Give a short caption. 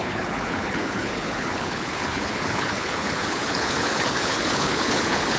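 Burn in spate, swollen floodwater rushing steadily with white water as it breaks its banks.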